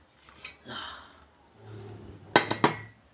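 A glass pot lid with a metal rim being set onto a stainless steel cooking pot: two sharp metal clanks about two and a half seconds in, a fraction of a second apart, with a brief ring. Before them come fainter knocks and rustling.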